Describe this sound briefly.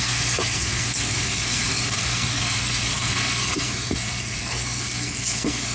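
Shrimp, onion and garlic sizzling in oil in a frying pan as they sauté, stirred with a spatula whose knocks and scrapes against the pan come as scattered sharp clicks.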